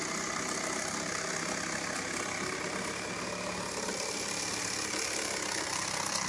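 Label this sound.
reciprocating saw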